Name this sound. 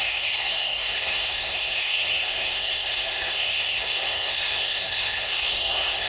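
table saw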